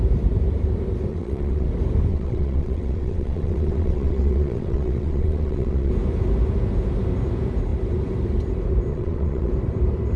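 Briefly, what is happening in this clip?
Steady low rumble of a car driving along the road: engine and tyre noise with an even hum, unchanging throughout.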